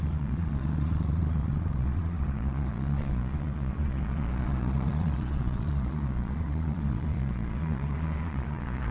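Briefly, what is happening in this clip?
Heavy road traffic: cars and motorcycles passing close by with a constant low rumble of engines and tyres. Vehicle horns honk several times through it, mostly short toots.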